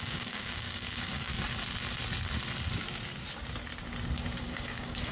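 Cheese-skirted taco frying on a Blackstone flat-top griddle: a steady sizzle with small scattered crackles as the shredded cheese crisps around the tortilla.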